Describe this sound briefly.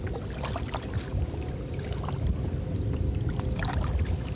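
Small waves lapping and splashing against the side of a kayak, in irregular light slaps, over a steady low rumble of wind on the microphone.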